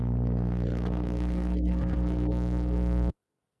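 A loud, steady, low-pitched buzz that holds one pitch and cuts off suddenly about three seconds in.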